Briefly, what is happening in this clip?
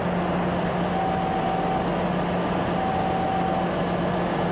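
A diesel-electric locomotive's engine running steadily.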